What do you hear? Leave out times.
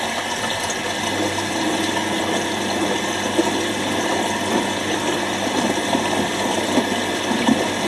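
Whirlpool AWO12963S front-loading washing machine on a wash cycle: the drum tumbling a wet load, water sloshing and splashing steadily inside.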